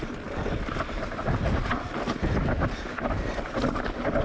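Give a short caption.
Electric mountain bike descending a rocky trail: wind rushing over the camera microphone, tyres rolling over dirt and stones, and frequent knocks and rattles from the bike as it hits rocks and roots.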